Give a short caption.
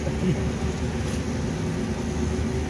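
Car engine and road noise heard inside the cabin of a moving car: a steady low hum.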